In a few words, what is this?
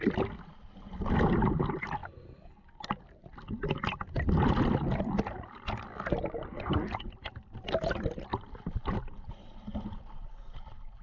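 water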